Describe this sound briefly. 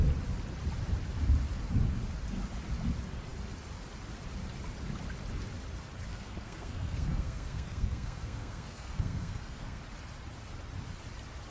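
Thunderstorm: steady rain with rolls of low thunder.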